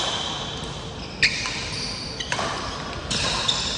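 Badminton rally: a racket strikes the shuttlecock with sharp cracks about a second apart, the loudest about one and a half seconds in, with squeaks in between.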